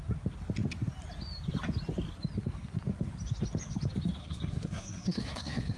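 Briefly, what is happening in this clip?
Horse's hooves thudding on a sand arena in an irregular run of beats as it goes round a show-jumping course.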